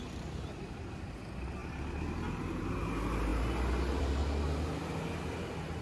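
Road traffic noise, with a vehicle's low rumble swelling and then fading in the middle.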